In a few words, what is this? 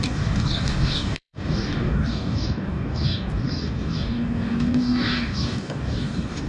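bird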